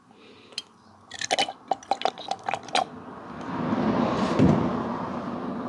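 Bulb-type antifreeze tester being handled and squeezed: a quick run of clicks and taps, then a longer rushing noise with a single thump near the middle as coolant and air are drawn through the tester.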